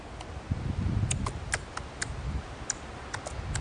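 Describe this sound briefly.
Ezo squirrel (the Hokkaido race of the Eurasian red squirrel) giving sharp, tongue-click-like calls, about fifteen of them at irregular intervals, which the uploader takes for a threat call.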